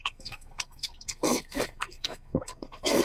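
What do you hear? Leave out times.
Close-miked chewing and biting of braised pig's head meat: an irregular string of separate crunchy mouth sounds.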